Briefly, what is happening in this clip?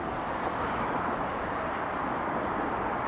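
Steady roar of heavy lorries and cars passing at speed on a dual carriageway, mostly tyre and engine noise, with brief engine hums standing out now and then.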